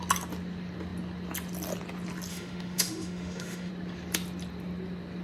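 Close-miked mouth sounds of a person eating boiled crawfish: wet chewing, sucking at the claws and lip smacks, with a few sharper smacks about a third of a second, three seconds and four and a half seconds in. A steady low hum runs underneath.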